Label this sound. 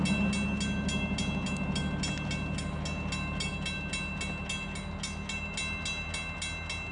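crossing bell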